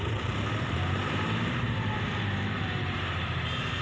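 Diesel engine of a JCB 3DX backhoe loader running steadily, growing louder about half a second in.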